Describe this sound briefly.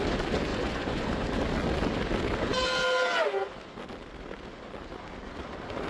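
Steady wind and running noise of a moving Indian express train heard from its open door.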